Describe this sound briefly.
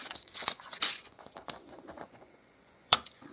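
Thin foil wrapper of a chocolate surprise egg being peeled and crinkled by hand, in irregular crackly bursts with short pauses.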